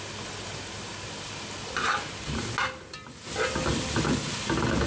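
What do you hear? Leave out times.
Julienned vegetables sizzling in oil in a metal pot.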